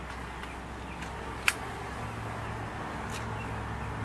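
A steady low engine hum, growing a little stronger about halfway through, with two sharp clicks, one about one and a half seconds in and one at the very end.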